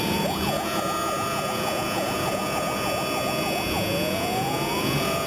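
A siren sounds a fast yelp, about three up-and-down sweeps a second, with a steady horn-like tone held over it. A little over three and a half seconds in it changes to a slow wail that rises and then falls. A steady low rumble of vehicles runs underneath.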